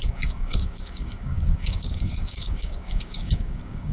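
Computer keyboard keys clicking in quick, irregular runs as a terminal command is typed.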